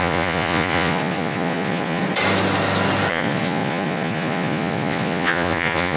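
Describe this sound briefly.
Astoria Perla espresso machine's pump humming in a series of short spells as the dosing keypads are pressed, each start marked by a sharp click of the switch and valve.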